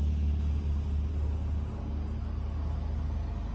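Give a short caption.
Classic car engines running as cars drive past.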